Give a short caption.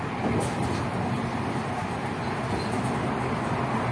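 City bus running along the road, heard from on board.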